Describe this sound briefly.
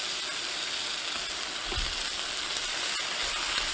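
Strip steaks sizzling steadily in clarified butter in a cast iron skillet as their edges are seared, with a few light clicks of metal tongs.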